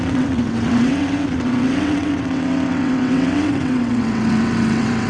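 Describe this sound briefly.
Pulling pickup truck's engine running hard at high revs through open exhaust stacks while dragging a weight-transfer sled; the pitch wavers up and down as the truck fights for traction.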